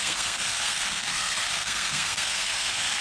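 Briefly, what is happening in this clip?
Chopped ivy gourd and onion sautéing in sesame oil on high flame: a steady frying sizzle, with a few light knocks and scrapes of a wooden spatula stirring in a nonstick kadai.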